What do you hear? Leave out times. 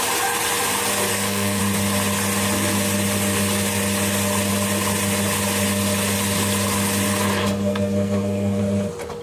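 Logik L612WM13 front-loading washing machine between stages of a cycle.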